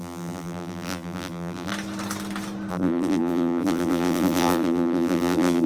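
Refrigerator-freezer humming steadily at two low pitches, louder from about two and a half seconds in, with light clicks and handling noises as things are put into the freezer.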